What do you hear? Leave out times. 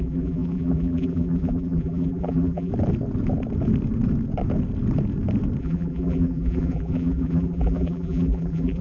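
Mountain bike riding fast over a dirt forest trail: a steady rumble of tyres on the ground, with many small clicks and knocks as the bike rattles over bumps.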